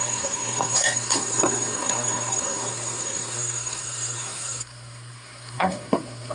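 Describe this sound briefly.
A pot of black bean sweet soup with tapioca pearls boiling while a wooden spoon stirs it, with a steady bubbling hiss.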